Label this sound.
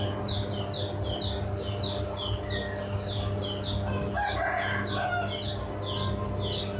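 rooster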